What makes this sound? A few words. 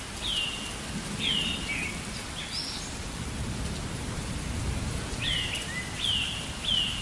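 rain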